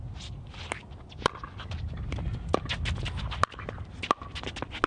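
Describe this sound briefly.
Pickleball rally.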